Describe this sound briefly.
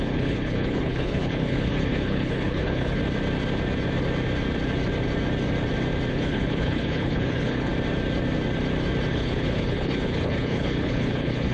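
ATV quad bike engine running steadily at cruising speed on a gravel dirt track, with an even rushing noise over it and no change in speed.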